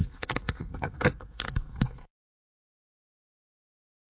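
Close, irregular knocks and scuffs, several sharp ones among them, over a low rumble; the sound cuts off to dead silence a little after two seconds in.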